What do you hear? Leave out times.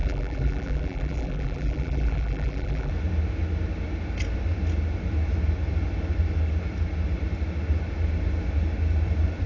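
Steady low rumble of airflow and engine noise inside a Boeing 737-800 cockpit on approach.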